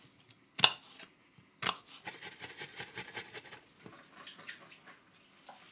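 Kitchen knife cutting a shallot on a wooden chopping board: three sharp separate cuts about a second apart, then a quick run of chops that grows fainter and dies away.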